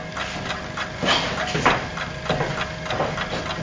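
A person getting up and moving about, with a few louder rustles and shuffles about a second and a half, two seconds and two and a half seconds in, over a faint, quick, regular ticking.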